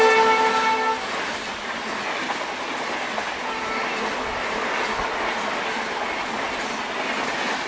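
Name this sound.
train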